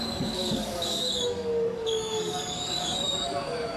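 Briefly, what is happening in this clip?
Keikyu 600 series electric train pulling into the platform and braking to a stop.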